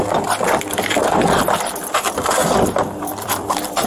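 Close rustling of a police officer's uniform and gear, with irregular clicks and knocks as equipment shifts, and a faint steady hum underneath.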